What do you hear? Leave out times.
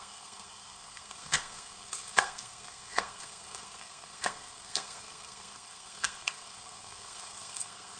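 Morakniv 106 carving knife slicing shavings off a fresh maple spoon blank: short, sharp cutting snicks at irregular intervals, about a dozen.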